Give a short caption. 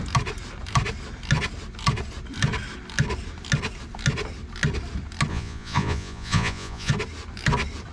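A 3/8-inch ratchet clicking in a steady run of short strokes, turning a cup-type oil filter housing wrench to loosen the plastic oil filter housing cap.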